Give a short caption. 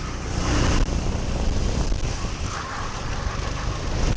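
Go-kart engine running at racing speed under an onboard camera, its note swelling and easing through the corners, mixed with heavy wind and vibration noise on the microphone.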